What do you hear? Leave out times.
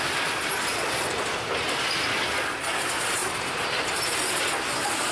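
Hooded steel-coil cars of a Norfolk Southern freight train rolling past close by: a steady, loud rolling noise of steel wheels on rail.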